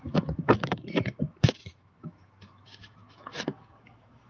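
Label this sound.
camera handling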